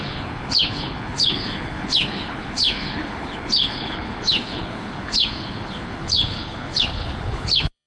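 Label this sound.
bird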